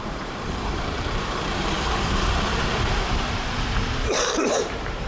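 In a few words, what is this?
cough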